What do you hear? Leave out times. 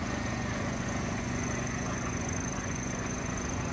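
Construction machinery engine running steadily.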